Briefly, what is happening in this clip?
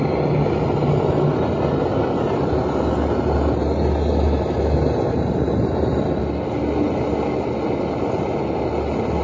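Hand-held gas blowtorch flame burning with a steady hiss-roar while it heats a copper pipe joint for soldering.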